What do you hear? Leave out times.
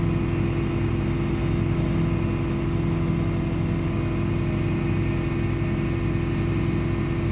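Edmiston hydraulic circular sawmill running steadily: its power unit and hydraulics drone loudly with a constant hum, unbroken throughout.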